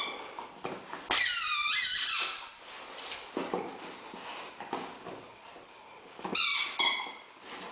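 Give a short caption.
A dog chewing an orange rubber squeaky toy, setting off high-pitched squeaks in bursts: quick runs of short squeaks and a few longer ones that fall in pitch.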